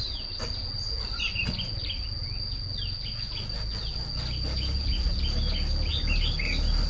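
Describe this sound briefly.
Outdoor rural ambience: a steady high-pitched insect drone with scattered bird chirps.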